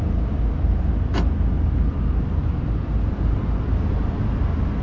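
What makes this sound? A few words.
torch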